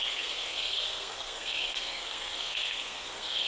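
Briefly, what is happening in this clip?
Insect chorus in the woods: a steady high buzzing that swells and fades in uneven pulses.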